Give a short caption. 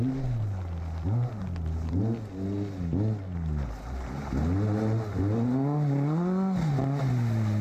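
Off-road rally car engines revving hard, the pitch climbing and dropping back over and over with throttle and gear changes, across several passes.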